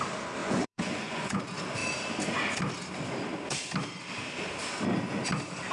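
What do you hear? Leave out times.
A 150-ton press punching holes in steel sheet: repeated heavy strokes and metallic clanks over a steady workshop din.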